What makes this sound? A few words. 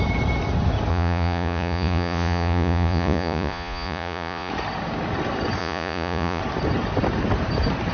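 miniature locomotive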